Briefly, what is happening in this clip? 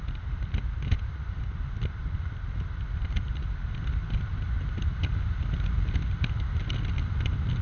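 Wind rushing over the open cockpit of a 2004 BMW Z4 2.5i roadster driven at speed with the top down, buffeting the microphone over steady road noise. It grows slightly louder as it goes, with scattered sharp clicks throughout.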